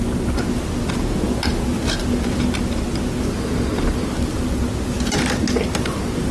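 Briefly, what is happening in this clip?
Light clicks and taps from a soldering iron and copper solder wick being worked on a circuit board's solder joints during desoldering.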